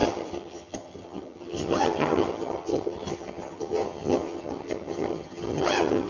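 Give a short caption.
Zipper on a fabric travel backpack being pulled shut in a series of short pulls.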